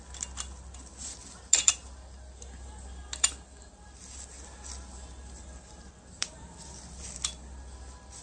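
Scattered sharp metallic clicks from a ratchet wrench turning a nut to unscrew a rusty exhaust stud from the cylinder head. The loudest is a pair about one and a half seconds in; the rest come a second or so apart.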